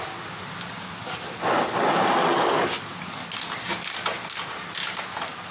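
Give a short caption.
Ratchet wrench clicking in short runs under the car as the cartridge oil filter housing is worked loose.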